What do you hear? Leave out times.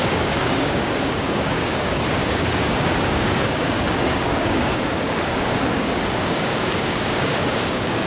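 Whitewater rapids of the Merced River rushing over boulders, a loud, steady wash of water noise that does not change.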